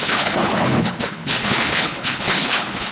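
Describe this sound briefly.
A pneumatic wire mesh welding machine welding cross wires onto line wires: a fast, irregular run of sharp clacks and metallic rattles.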